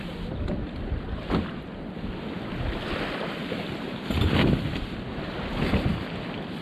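Wind on the microphone and small waves washing on the beach, with rustles and a few sudden thumps as the nylon fabric and spring frame of a pop-up tent are unfolded; the loudest thump comes about four and a half seconds in.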